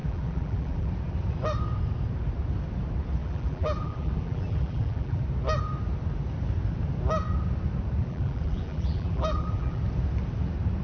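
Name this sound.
goose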